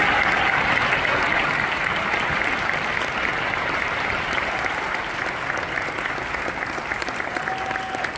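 Audience applauding, a dense, full round of clapping that slowly fades and thins out, with separate claps standing out more toward the end.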